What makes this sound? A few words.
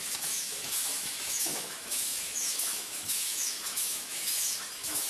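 pneumatic machine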